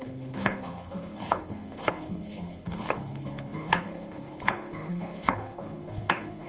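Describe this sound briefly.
Kitchen knife chopping an onion on a wooden cutting board.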